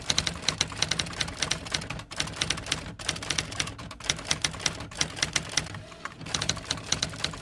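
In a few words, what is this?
typewriter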